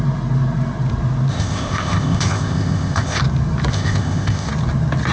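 Plastic spatula stirring chips in a nonstick frying pan, scraping and knocking against the pan in a few sharp clicks, over a steady low hum.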